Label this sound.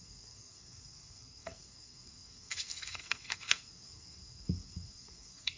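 brush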